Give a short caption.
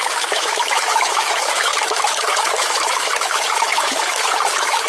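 Running water trickling and splashing steadily, light and without a deep rumble.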